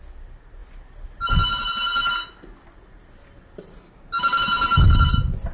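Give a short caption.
A telephone ringing.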